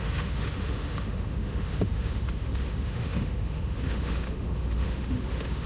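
Plastic shopping bags rustling and crinkling as they are handled inside a car, with a few light clicks, over a steady low rumble.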